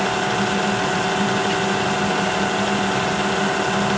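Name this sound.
milling machine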